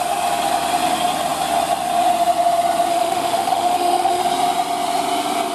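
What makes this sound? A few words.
truck engine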